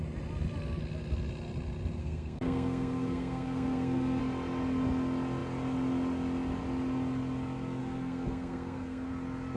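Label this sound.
speedboat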